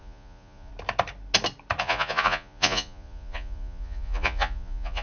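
Typing on the Commodore 64's own keyboard: irregular keystrokes in two runs, with a short gap around the middle.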